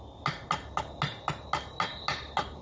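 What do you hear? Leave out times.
Hatchet chopping down the side of an Osage orange stave to rough out an axe-handle blank.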